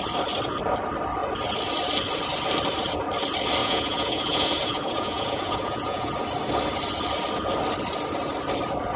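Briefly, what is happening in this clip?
Wood lathe spinning a wooden blank while a hand-held turning tool cuts it: a steady scraping hiss of the cut over the lathe motor's even hum.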